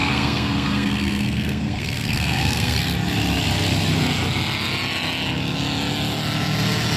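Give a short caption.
Race truck engines running during an enduro race, a steady loud engine drone whose pitch drifts slightly.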